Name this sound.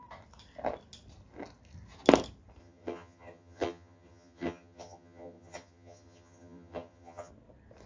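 clay chewing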